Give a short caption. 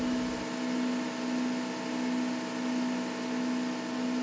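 Aerial ladder machinery of a 2012 Pierce Arrow XT tiller's 100-foot steel aerial running as the ladder is worked from the control levers: a steady mechanical hum with a slow pulsing.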